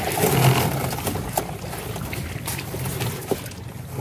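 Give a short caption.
A wet rope being hauled hand over hand out of the lake over the side of a wooden boat.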